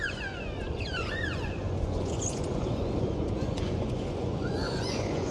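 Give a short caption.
Dolphins whistling: repeated high whistles that arch up and down in pitch.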